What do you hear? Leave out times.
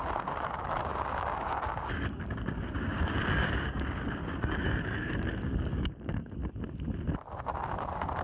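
Strong tropical-storm wind buffeting the microphone over heavy surf breaking on the beach.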